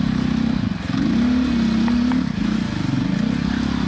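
KTM 500 EXC's single-cylinder four-stroke engine running under load on a rocky climb, its revs dipping and picking up again twice as the throttle is worked. A couple of light clicks sound about two seconds in.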